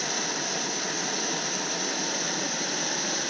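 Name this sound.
firework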